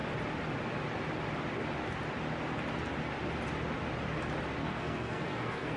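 Steady room noise: an even hiss with a low, constant hum underneath and no distinct events.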